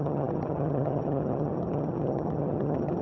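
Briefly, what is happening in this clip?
Saturn V launch.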